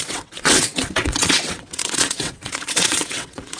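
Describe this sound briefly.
Hands playing with slime.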